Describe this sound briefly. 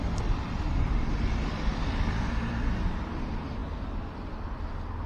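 Town street traffic.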